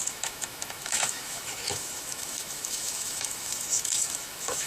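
Scattered light clicks and taps from a Dell XPS M1530 laptop's screen assembly being handled as its display cable connectors are unplugged, the sharpest click a little over a second in.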